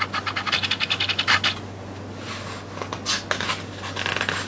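Paper pages of an album photobook being handled and turned: a fast run of flicking paper rustles for about two seconds, then a few scattered rustles.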